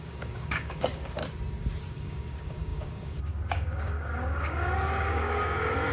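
A few metal clinks as the antique Buffalo Forge hand-cranked blower is fitted to the forge's air pipe. Then, from about three and a half seconds in, the blower is cranked and its geared fan spins up, giving a whine that rises in pitch and then holds steady.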